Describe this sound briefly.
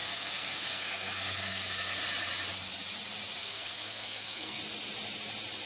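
Steady hiss of a belt grinder running.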